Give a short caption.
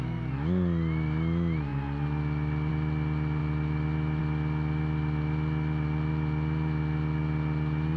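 Multirotor drone's motors and propellers humming, heard from the onboard camera.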